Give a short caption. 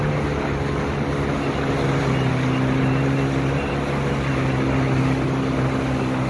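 Jet ski engine running at speed over the rush of water and wind.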